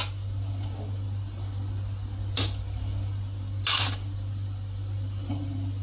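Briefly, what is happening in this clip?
Metal kitchen tongs clinking against an aluminium steamer basket and small glass bowls while steamed pumpkin pieces are served.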